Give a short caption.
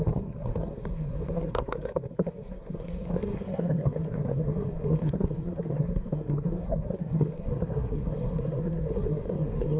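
Small motorbike engine running at a steady pace on a rough dirt trail, with a few sharp knocks and rattles from the bumps.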